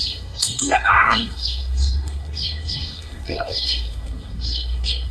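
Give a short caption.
Small songbirds chirping in quick, repeated short calls, over a low steady rumble.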